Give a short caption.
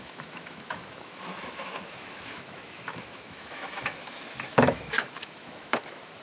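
Kayak hull knocking and scraping on the wooden kayak launcher as it is pushed into place: scattered light knocks and clicks.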